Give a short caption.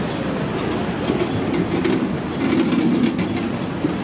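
V3A-93 articulated electric tram running slowly through a tight turning loop, a steady rumble of wheels on rail.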